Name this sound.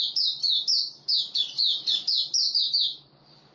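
white-eye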